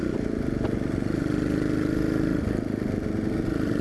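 Yamaha XT250's single-cylinder four-stroke engine running steadily under way at road speed, with wind rushing over the microphone. The freshly rebuilt engine is being ridden gently to break it in.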